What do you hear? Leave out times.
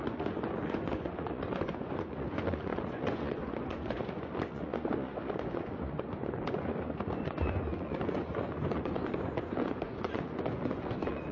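Fireworks and firecrackers going off all over a city at once: a dense, unbroken crackle of bangs and pops.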